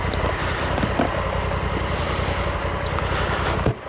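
A vehicle engine idling steadily close by, with a few light clicks from a key being worked in the lock of an aluminium motorcycle top box.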